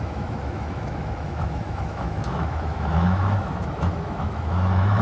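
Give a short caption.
Diesel engines of a Kobelco SK200 excavator and a mired dump truck working under load as the excavator pushes the truck through deep mud.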